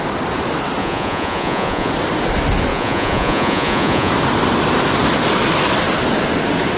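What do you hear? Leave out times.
Surf breaking and washing up a sandy beach: a steady rush of waves.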